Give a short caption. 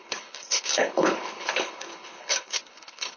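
Knocks, scrapes and clatters of hand tools being handled while working at a wall outlet.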